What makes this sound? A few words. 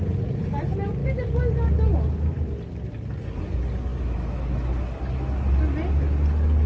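truck engine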